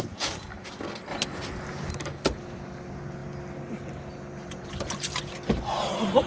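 Small outboard motor running steadily with a low hum, under a series of sharp knocks and clunks from the fish and gear being handled on the boat's deck, the loudest just after the start.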